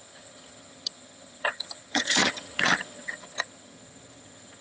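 Handling noise of the camera and a hand on a plywood floor: a few short scrapes and knocks, with a louder cluster of scrapes a little over two seconds in.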